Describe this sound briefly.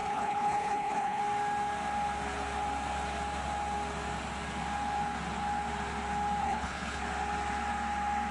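Running foundry machinery: a steady drone with a constant high-pitched whine over a deep hum.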